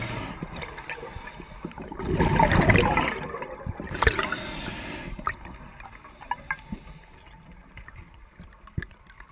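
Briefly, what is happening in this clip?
Scuba diver breathing underwater through a regulator.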